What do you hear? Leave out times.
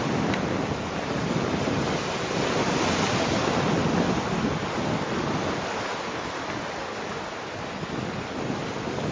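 Wind buffeting the microphone over the wash of sea waves.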